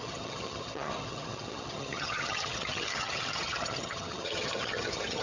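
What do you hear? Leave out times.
Liquids being poured in a kitchen.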